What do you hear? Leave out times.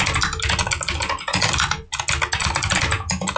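Typing on a computer keyboard: fast runs of keystrokes broken by a few short pauses.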